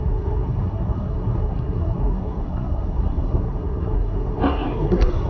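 Steady low rumble of a car driving at speed in motorway traffic, engine and tyre noise picked up by a dashcam inside the cabin. About five seconds in, a brief louder sound wavers in pitch over the rumble.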